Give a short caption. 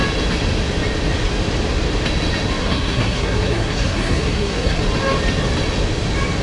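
CSX coal train's hopper cars rolling past at steady speed: continuous wheel-on-rail noise with no let-up, and a faint thin high squeal now and then.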